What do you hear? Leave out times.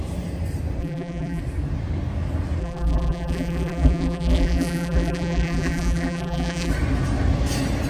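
Intermodal freight train's cars rolling past: a steady rumble of steel wheels on rail, with scattered clicks and knocks as the wheels cross the rail joints.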